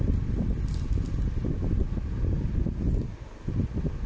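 Loud, uneven low rumbling noise on the microphone, with a short drop in level about three and a half seconds in.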